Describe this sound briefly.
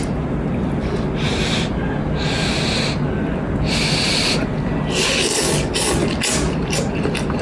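Close-up noodle slurping.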